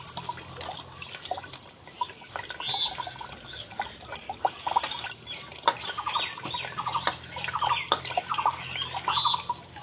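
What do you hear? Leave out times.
Rice being washed by hand in a steel bowl.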